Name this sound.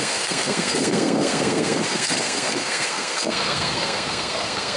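whistle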